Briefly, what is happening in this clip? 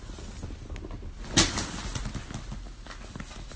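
A cat lunging at a window.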